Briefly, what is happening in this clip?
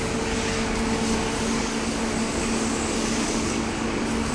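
Plastic injection moulding machine running through its moulding cycle: a steady mechanical drone with a hum that rises in and drops out at times, and a few sharp clunks and hisses.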